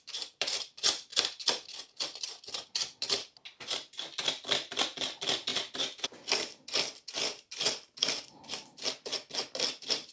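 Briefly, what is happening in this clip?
Small sharp sickle dragged in quick repeated strokes around the inside of a bonsai pot, scraping and cutting through roots to break the bond between the root ball and the pot.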